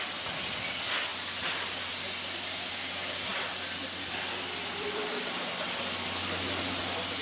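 C11-class steam locomotive C11 207 standing at the platform, hissing steam steadily, with a few brief louder surges of hiss and a low steady hum underneath.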